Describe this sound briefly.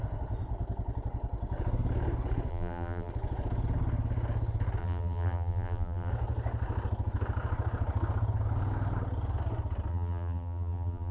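Motorcycle running steadily while being ridden along a road.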